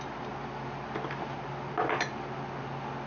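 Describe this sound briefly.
Small metal pen-kit parts clinking as they are handled and set down on the bench: a few light clicks.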